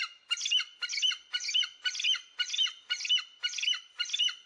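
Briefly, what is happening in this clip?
An eagle calling.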